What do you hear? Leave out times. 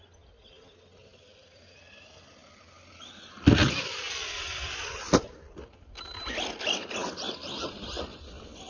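Arrma Senton RC truck jumping a creek. Its motor whine builds.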